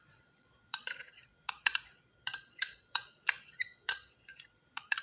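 About a dozen quick, irregular clinks against a small glass bowl as two egg yolks are tipped out of it into a pot of milk.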